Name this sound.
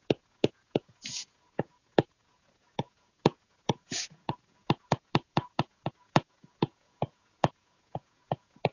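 writing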